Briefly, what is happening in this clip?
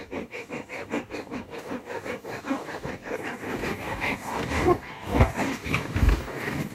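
A Bernese mountain dog mother nursing her week-old puppies.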